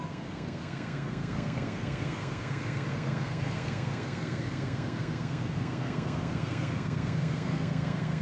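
Steady low motor-engine hum that grows slowly louder over several seconds, as of a vehicle running nearby.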